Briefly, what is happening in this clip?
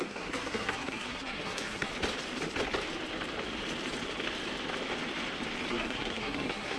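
Mountain bike rolling down a dirt singletrack.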